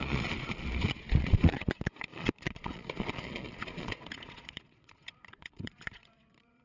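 Small aircraft in a mid-air collision: rushing air and engine noise broken by a cluster of loud bangs and crunches about one to two and a half seconds in, then scattered rattling and clattering that fades away.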